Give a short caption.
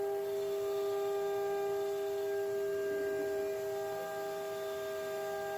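CNC router spindle running with a steady high whine while its bit mills a pocket in a wooden board, over a hiss of cutting noise.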